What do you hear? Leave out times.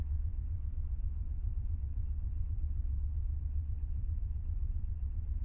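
A narrowboat's diesel engine running steadily, a low, fast-pulsing rumble carried up through the boat's steel roof.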